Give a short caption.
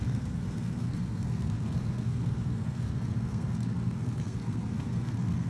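Sliced onions, peppers, aubergine and zucchini frying in oil in a pan: a steady sizzle over a constant low hum.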